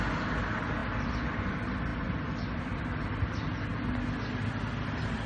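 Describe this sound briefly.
Road traffic passing.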